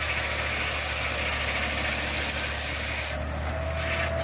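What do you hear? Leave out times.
A tractor engine runs steadily under load, driving a Case shingle mill by a flat belt as it saws cedar blocks into shingles.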